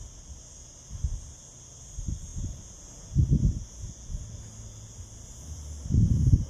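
Steady high-pitched drone of insects chirring in the coastal scrub, with low gusts of wind buffeting the microphone, the strongest about three and a half seconds in and again near the end.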